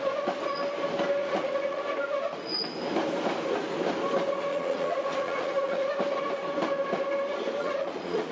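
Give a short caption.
Hankyu Railway electric train moving past close by, its wheels rumbling and clicking over the rails.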